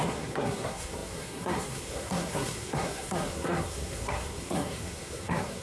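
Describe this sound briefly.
Meat cleavers chopping raw chicken on thick wooden tree-trunk chopping blocks.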